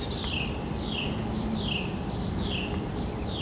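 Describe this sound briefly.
Steady chorus of insects with wild birds calling over it.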